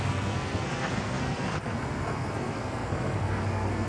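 Steady rushing noise of the flood-swollen river running fast beside the path, with wind rumbling on the microphone.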